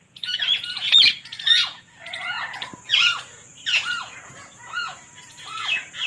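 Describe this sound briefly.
Birds chirping.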